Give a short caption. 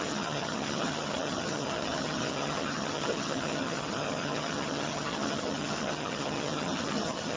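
Small canyon waterfall pouring over boulders.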